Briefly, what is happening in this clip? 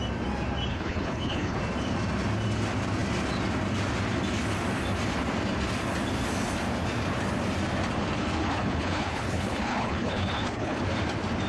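Freight cars of a slowly decelerating train rolling past, steel wheels clacking over the rail joints.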